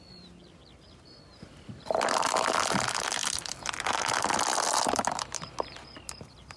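Car tyre rolling over and crushing plastic acrylic paint tubes: a loud crackling crunch lasting about three seconds, in two surges. Faint bird chirps before and after, and a low rumble starts near the end.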